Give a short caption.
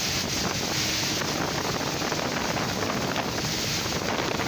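Heavy rain and wind making a steady rushing noise, with wind buffeting the microphone. Under it runs the low drone of a 50-ton dump truck's diesel engine, labouring up a wet incline.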